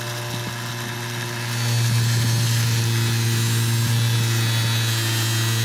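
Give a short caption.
Ryobi 6-inch bench grinder running with a wire wheel, its motor giving a steady hum.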